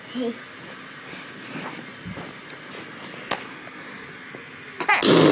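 Mostly quiet, then near the end a short, loud, spluttering blast of a person blowing a raspberry to set off a baby's laughter. A brief faint baby vocal sounds about half a second in.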